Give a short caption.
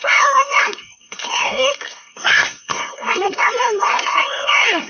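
A young child's high voice, babbling and calling in drawn-out sounds.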